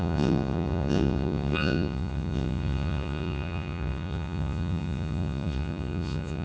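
Four metal clanks in the first two seconds, the last one ringing, over a steady low machine drone.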